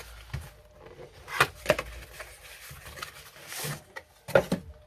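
Cardboard box being opened and a soft zippered carry case slid out of it, with a few sharp knocks of cardboard and case against a wooden workbench and a brief sliding rustle near the end.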